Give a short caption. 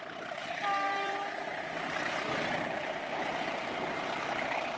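Diesel-electric locomotive hauling a passenger train through a station at speed.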